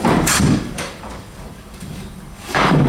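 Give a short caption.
Wooden-framed paintings being shifted and knocked against one another.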